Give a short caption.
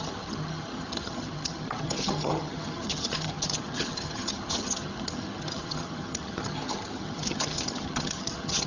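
Trading cards and their packaging being handled and sorted by hand: intermittent soft clicks, rustles and crinkles throughout.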